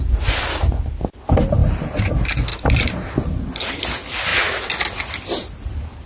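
Light rustling and scraping with a few sharp clicks: close handling noise, with nylon jacket fabric brushing near the microphone.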